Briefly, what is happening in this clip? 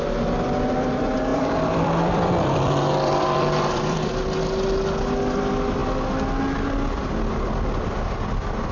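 Supercar engine running hard under acceleration, its revs climbing in steps and dropping back several times.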